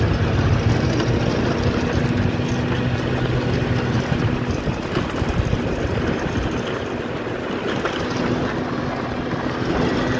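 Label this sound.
snowmobile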